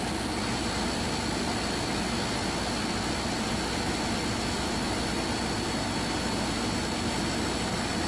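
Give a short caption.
A steady mechanical drone with a low hum, unchanging throughout.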